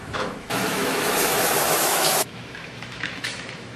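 Shower running from an overhead rain shower head: a steady hiss of spraying water lasting a little under two seconds, starting and stopping abruptly.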